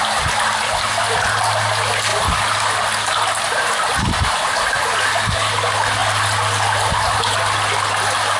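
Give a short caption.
Shallow stream water trickling and flowing through a corrugated steel culvert: a steady watery rush, with a steady low hum underneath.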